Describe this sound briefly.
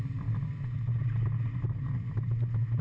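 Mazda Miata's stock 1.6-litre four-cylinder engine running hard as the car is drifted, its note swelling and falling with the throttle.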